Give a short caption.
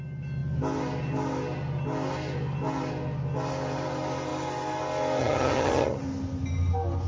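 Diesel freight locomotive's air horn sounding a chord in a series of long blasts with short gaps, over the low drone of the locomotive's diesel engine.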